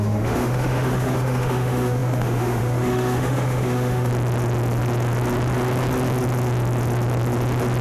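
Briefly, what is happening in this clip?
Electric toothbrush motor spinning a small model-aircraft propeller, heard close up from a camera mounted on the plane.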